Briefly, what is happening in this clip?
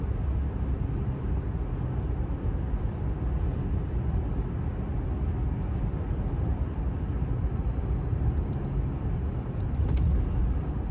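Steady low road and engine rumble inside a moving car's cabin at highway speed, with a few faint clicks.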